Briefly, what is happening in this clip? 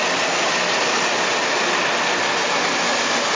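E5 series Shinkansen train rolling slowly into the station alongside the platform: a steady rushing of wheels and running gear with a faint high whine.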